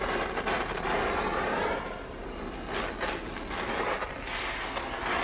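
Handheld butane torch burning with a steady hiss, heating a cast-iron cauldron lid while it is seasoned with oil.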